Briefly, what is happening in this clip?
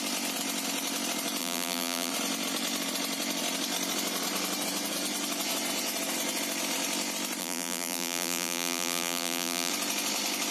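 Brand-new Stihl MS 170 two-stroke chainsaw running at idle on its first start.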